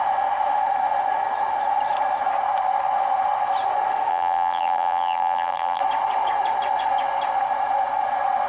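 A steady, even drone, with a few short falling bird chirps and then a quick run of high bird notes in the middle.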